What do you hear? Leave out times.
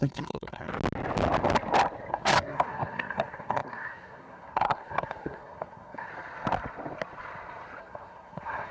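Muffled churning and gurgling of swimming-pool water heard through a submerged camera as a swimmer strokes past. Many sharp clicks and knocks run through it.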